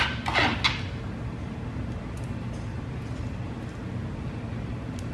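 Chopped celery being scooped off a plastic cutting board, a few brief scraping strokes in the first second, then only a steady low background hum with faint ticks as the pieces are sprinkled over the salad.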